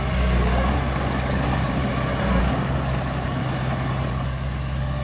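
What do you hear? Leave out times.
Heavy diesel engine of earthmoving equipment running steadily, with a deep, even engine note.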